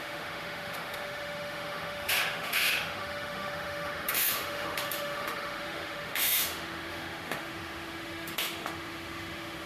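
Steady hum of a MultiPro TIG-200A DC inverter welder switched on and idling, its cooling fan running with two steady tones under it. Several short scraping noises break in, the loudest two pairs about two and six seconds in.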